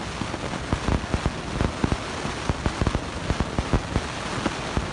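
Newly lit blower-fed propane gas forge burning: a steady rush of flame and air with irregular crackling pops, several a second.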